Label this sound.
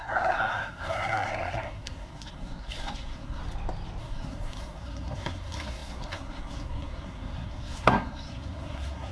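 rooster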